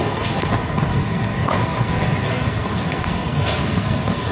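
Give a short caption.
Tennis ball knocks during a rally against a practice wall.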